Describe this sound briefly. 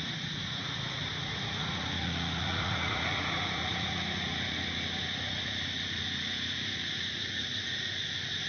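A steady, high-pitched drone of insects calling in chorus, growing gradually louder.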